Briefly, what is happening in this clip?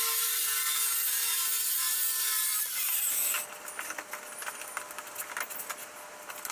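Handheld electric circular saw running and cutting through a thin board sheet, with a steady motor whine.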